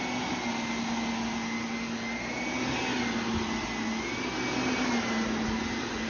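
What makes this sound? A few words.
vacuum cleaner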